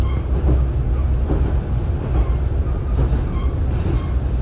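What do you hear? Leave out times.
KiHa 40 diesel railcar running at speed, heard from inside the car: a steady low drone of the diesel engine and wheels rumbling on the rails, with a light regular clicking from the track.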